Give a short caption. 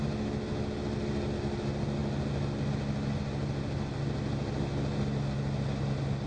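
Seamax light amphibious aircraft's piston engine and propeller droning steadily in flight, heard from inside the cockpit.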